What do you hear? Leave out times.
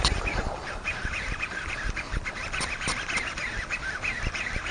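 Ducks quacking repeatedly, with a few sharp knocks.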